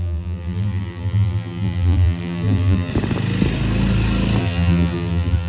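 A motorbike engine passes close by, getting louder from about two seconds in to its loudest near the end, then easing off, over the steady hiss of heavy rain.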